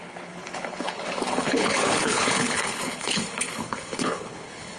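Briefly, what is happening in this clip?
Pivot Trail 429 mountain bike riding past on a dirt forest trail.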